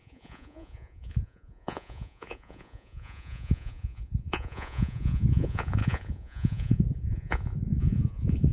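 Scraping, scuffing and knocking of stones and dry gravelly soil, sparse at first and then louder and denser in the second half. A brief soft voice sounds near the start.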